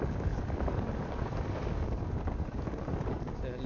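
Single-cylinder Royal Enfield Classic 350 motorcycle riding along a rough dirt road: steady engine running mixed with heavy, uneven wind rumble on the helmet microphone.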